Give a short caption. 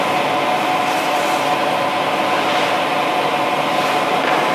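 Steady machine hum with a few constant tones over an even background noise.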